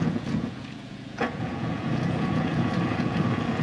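An engine running unevenly at low speed, with one sharp click about one and a half seconds in.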